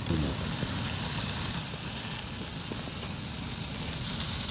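Slices of meat sizzling on a small charcoal grill, a steady hissing sizzle.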